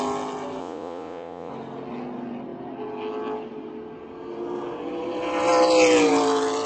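Late model stock car V8 engines running at speed on a short oval: one car fades away at the start, others carry on more quietly in the distance, and another comes by about six seconds in, its engine pitch dropping as it passes.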